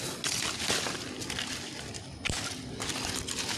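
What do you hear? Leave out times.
Grapevine leaves and shoots rustling and crinkling in irregular bursts as they are handled during pruning.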